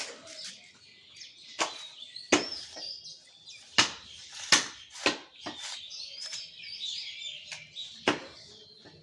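Butcher's knife knocking against a wooden log chopping block while cutting a beef leg: several sharp knocks at uneven intervals, with small birds chirping throughout.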